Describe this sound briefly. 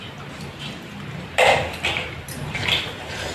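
Eating by hand from plates and bowls: scattered sharp clicks and taps of dishes.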